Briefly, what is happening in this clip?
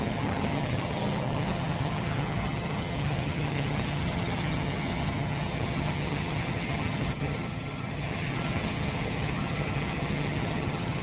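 Diesel power units of self-propelled modular transporters carrying a steel truss railroad bridge span, running with a steady low drone.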